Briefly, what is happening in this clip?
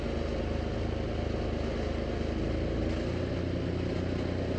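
Nova GTS1500 wood chipper's gasoline engine running steadily.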